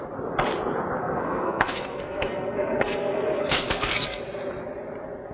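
Film-soundtrack gunfire: scattered single shots, then a quick run of rapid shots about four seconds in, over a steady hum.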